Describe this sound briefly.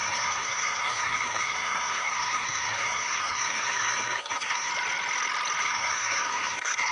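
A steady engine-like running drone with several fixed tones over a low rumble, as for a tractor at idle.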